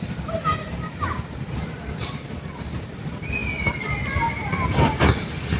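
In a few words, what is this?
bird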